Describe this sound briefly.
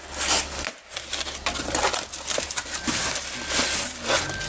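A cardboard box being opened and a headlight unwrapped from its plastic wrapping: cardboard flaps scraping and plastic crinkling, with irregular clicks and knocks.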